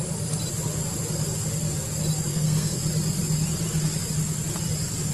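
A steady low mechanical hum runs without change, while insects trill on a steady high note above it.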